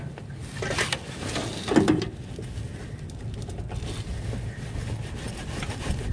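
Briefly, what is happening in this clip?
Metal clinks and scrapes of pliers and a wrench working at a stuck pin and spring on a lawn tractor mower deck's tensioner linkage.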